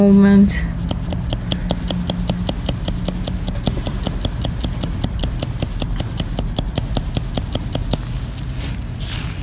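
Manual hand-tool shading needle (15 double-row) tapping repeatedly into practice skin with pigment. The small poking strokes make a quick, even run of light ticks, about five a second.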